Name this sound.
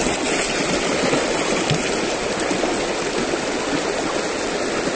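stream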